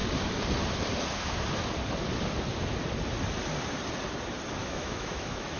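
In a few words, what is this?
rapids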